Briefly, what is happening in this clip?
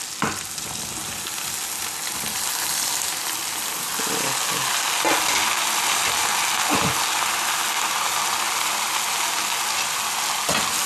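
Sliced ridge gourd sizzling in hot oil over browned onions in a metal kadhai.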